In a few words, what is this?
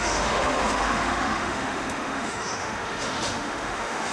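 traffic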